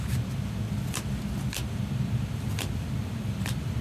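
Topps Chrome trading cards being flicked one at a time through a stack in the hands, each card giving a faint sharp click, about one a second, over a low steady hum.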